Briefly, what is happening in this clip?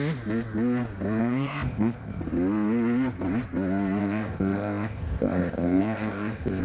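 Enduro dirt bike engine under way, revving.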